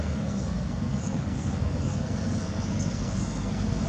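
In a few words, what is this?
background noise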